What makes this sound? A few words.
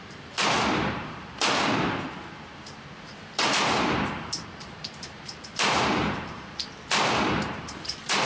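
gunshot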